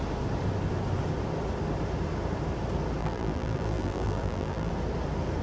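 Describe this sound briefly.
Steady low vehicle engine rumble heard from inside a car's cabin.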